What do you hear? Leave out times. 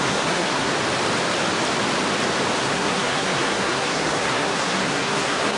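Steady rush of a fast mountain creek, Bright Angel Creek, flowing over rocks.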